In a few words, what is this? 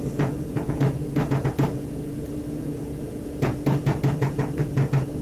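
canvas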